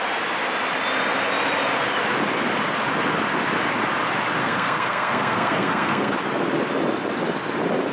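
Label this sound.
traffic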